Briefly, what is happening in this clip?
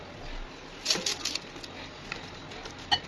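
Scattered knocks and light taps of hands, herbs and dishes against a porcelain plate, a glass bowl and the tabletop while fresh herbs are sorted by hand; about seven separate knocks.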